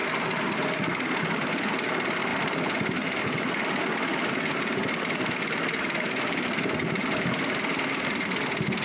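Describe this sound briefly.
Miniature live-steam locomotive, a model of a Midland Compound, running steadily along a raised track, its exhaust and running gear making a continuous dense mechanical clatter with small clicks from the wheels on the rails. Heard close up from the riding truck behind it, with a faint steady high tone throughout.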